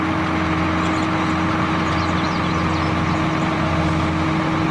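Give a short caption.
Diesel engine of a John Deere 333D compact track loader running steadily under load as it works with a big bale.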